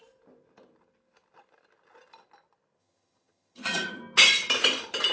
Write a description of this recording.
parking place in front of supermarket. stafsäter recordings. recorded july, 2008.